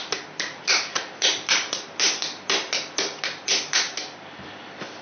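Hand-pump trigger spray bottle squirted in a quick run of short hissing sprays, about four a second, stopping after about four seconds.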